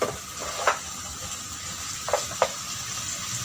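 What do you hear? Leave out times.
Broccoli and cauliflower sizzling in a frying pan as a wooden spatula stirs them, with frequent light scrapes and knocks of the spatula against the pan.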